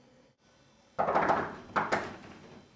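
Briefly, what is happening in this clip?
Two loud rounds of banging on a door.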